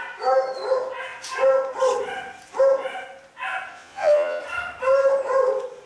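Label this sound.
dog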